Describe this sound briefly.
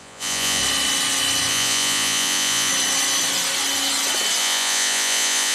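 Pressure washer running: the hiss of its high-pressure water jet spraying onto concrete, with a steady motor tone underneath, as moss is stripped off.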